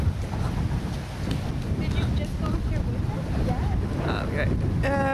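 Wind buffeting the microphone as a steady low rumble, with a short high-pitched call near the end.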